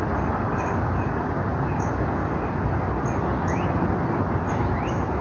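Birds chirping: short high chirps every half second or so, with two brief rising whistles in the second half, over a steady low background noise.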